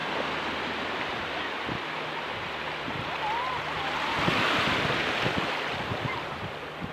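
Small sea waves breaking and washing up over a flat sandy shore: a steady surf hiss that swells about four and a half seconds in as a wave comes up the sand.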